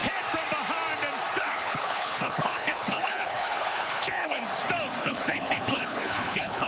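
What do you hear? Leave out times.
Stadium crowd cheering and shouting: steady crowd noise with many short rising and falling cries and scattered claps over it. The home fans are reacting to a third-down stop that forces fourth down.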